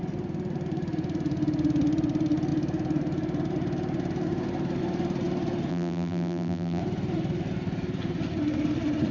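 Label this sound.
vehicle engine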